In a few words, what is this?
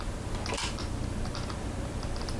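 keyboard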